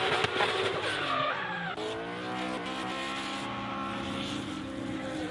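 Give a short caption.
Nissan Skyline GT-R R33's RB26DETT twin-turbo straight-six revving up and down through a drift, with tyres squealing. The engine pitch rises and falls repeatedly.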